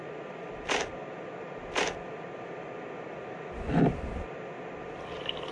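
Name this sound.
footsteps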